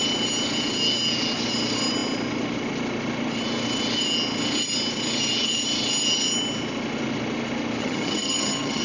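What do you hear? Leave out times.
A cabochon on a dop stick is ground against a wet 220-grit wheel on a cabbing machine, shaping and levelling the dome.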